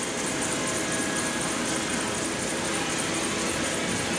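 Steady hum and hiss of running machinery, with a few faint steady tones and no change in level.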